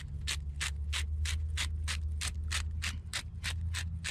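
Handheld pepper grinder twisted back and forth, grinding peppercorns in a steady run of short scratchy strokes, about five a second.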